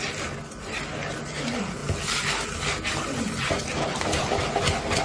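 Wire whisk beating thin, freshly thinned chocolate pancake batter in a bowl: a steady run of quick wet swishes and light taps of the wires against the bowl.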